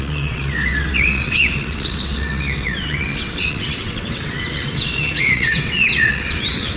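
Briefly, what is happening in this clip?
Birds chirping: many short calls that glide up and down, with quick ticking notes mixed in over a faint steady background.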